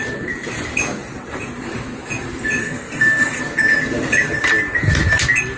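A cow being milked by hand into a steel bucket: milk squirting into the part-filled pail in a quick, even rhythm. A dull thump sounds about five seconds in.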